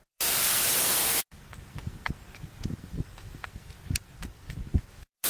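Two bursts of TV-static white noise, each about a second long, cutting in and out abruptly: a static-screen transition between clips. Between the bursts come scattered low thumps and clicks.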